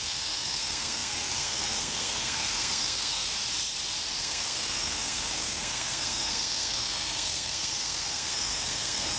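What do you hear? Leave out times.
Compressed-air paint spray gun hissing steadily.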